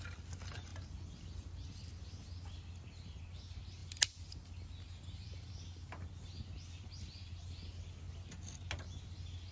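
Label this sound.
campfire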